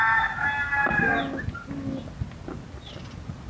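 A rooster crowing once, faint, a long held call of about two seconds that drops away at the end.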